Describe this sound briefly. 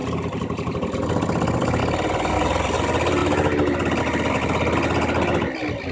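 Two-stroke scooter engine with a freshly fitted DR Evo 70 cc cylinder and a Leovince ZX-R exhaust, running on its first start.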